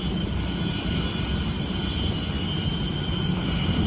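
Steady jet turbine noise on the airport ramp: a low rumble with a high, unchanging whine.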